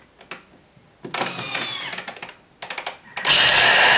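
Thermomix TM5 (Bimby) blades chopping roasted peanuts at top speed. A moderate whirring rattle with a shifting whine starts about one and a half seconds in, and a few clicks follow. About three and a half seconds in, a loud, harsh grinding begins.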